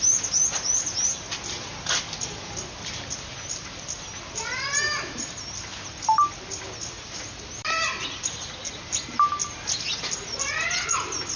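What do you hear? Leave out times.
Small birds chirping in quick runs of high repeated notes.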